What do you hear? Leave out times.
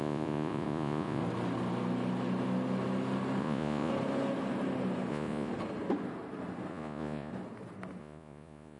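Car engine heard from inside the cabin, accelerating hard from a standstill through the gears.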